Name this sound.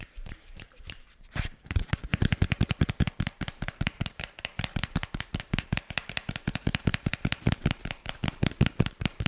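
cardboard tapping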